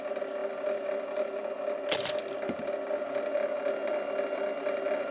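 Motorized wire stripping machine (BLUEROCK MWS-808PMO, 1 HP 120 V electric motor with gear drive) running steadily with a two-tone hum while stripping thick 250 MCM THHN stranded copper cable. A short crackle comes about two seconds in.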